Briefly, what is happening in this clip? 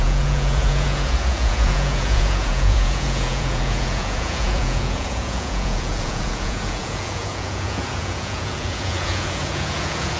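Heavy rain falling steadily on wet pavement, mixed with the hiss of car tyres on the wet road.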